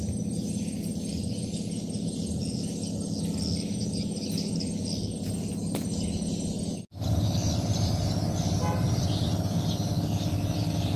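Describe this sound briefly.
Outdoor natural ambience.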